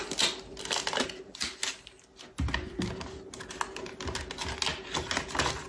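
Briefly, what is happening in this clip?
Stiff clear plastic blister packaging being handled and flexed, giving irregular crackles and clicks.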